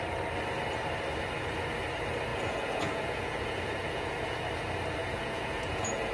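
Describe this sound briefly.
Drill press running, its twist drill cutting into a metal part clamped in a machine vise.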